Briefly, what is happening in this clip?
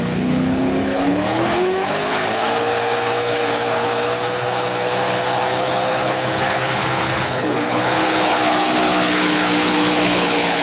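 A Chevrolet pickup's engine revs up and is held at high revs under full load while the truck pulls a weight-transfer sled, its rear tyres spinning in the dirt.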